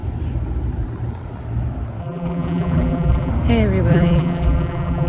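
Steady low outdoor rumble, with a brief voice about three and a half seconds in.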